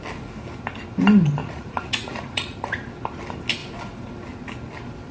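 Light, scattered clicks of chopsticks against a small porcelain bowl while eating, about ten over the few seconds, with one short hummed vocal sound dropping in pitch about a second in.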